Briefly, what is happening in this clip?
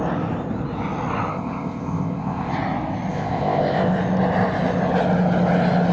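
A Republic of Singapore Air Force Pilatus PC-21 turboprop trainer flying past overhead.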